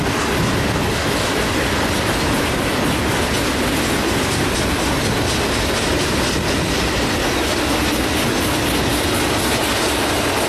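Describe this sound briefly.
Freight train's cars rolling past steadily: a continuous rumble of steel wheels on rail, with rapid clicking from the wheels.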